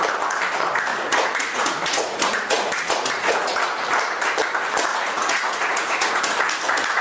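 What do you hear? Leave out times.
Audience applauding, many hands clapping together in a dense, steady stream.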